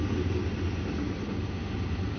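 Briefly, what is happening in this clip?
Freight train passing.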